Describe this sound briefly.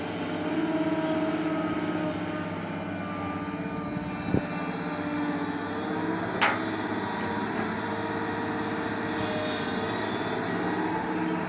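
Doosan crawler excavator's diesel engine running steadily under load, its pitch shifting as the hydraulics work the boom and bucket through sand.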